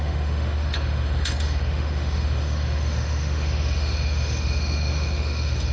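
A steady low hum with a faint high whine, and two light clicks of a metal spoon against a stainless steel skillet.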